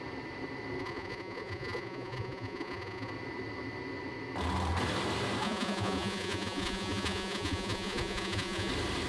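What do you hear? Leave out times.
Household washing machine running with a steady hum.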